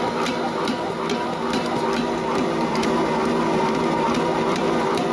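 Ankarsrum Assistent Original stand mixer running at its top speed, kneading a 1 kg-flour bread dough. Its motor hums steadily under a rhythmic knocking, about two to three knocks a second, as the spinning dough mass is flung against the roller and the steel bowl.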